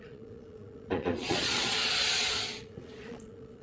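A man's long, forceful exhalation, a breathy rush lasting under two seconds and starting about a second in, as a held breath is let out during a yoga breathing exercise.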